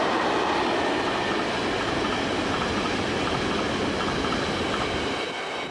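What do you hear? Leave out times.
Freight train of tank wagons passing close.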